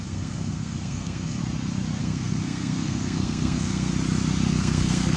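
A motor vehicle's engine hum, steady in pitch and growing gradually louder.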